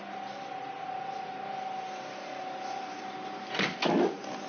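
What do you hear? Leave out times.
A steady hum with a faint tone in it.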